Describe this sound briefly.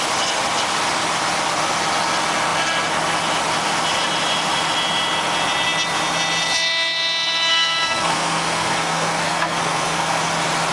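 Five-axis CNC router's spindle running with a high whine while its cutter carves a wooden workpiece, over a steady hiss of cutting.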